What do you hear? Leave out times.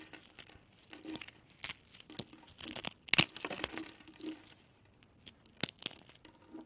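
Dry, uncooked instant ramen noodles being broken and crushed by hand, the brittle strands snapping and crunching in quick, irregular crackles.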